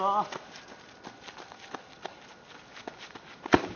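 Running footsteps crunching on gravelly dirt as a player runs up to a soccer ball, ending in one sharp, loud kick of the ball near the end.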